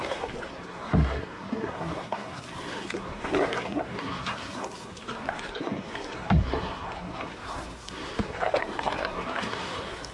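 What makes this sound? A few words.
boat paddle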